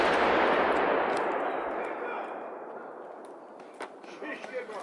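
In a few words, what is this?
explosion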